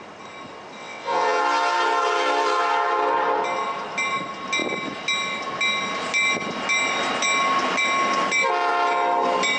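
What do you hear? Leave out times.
Diesel freight locomotive's air horn, sounding a chord in a series of long and short blasts as the train approaches and passes, with regular clicking of wheels on the rails between the first blasts.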